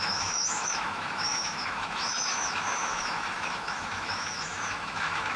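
A songbird calling in a run of short, high chirps, each rising and then falling, about seven of them spaced roughly half a second to a second apart, over a faint steady hiss.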